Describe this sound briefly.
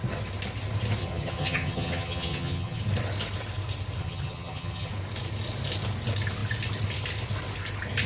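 A handful of sharp knocks and clatters of utensils against the sink and counter.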